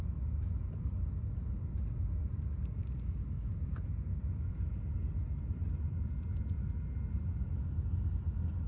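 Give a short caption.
Steady low rumble of a Shinkansen bullet train running, heard inside the passenger cabin.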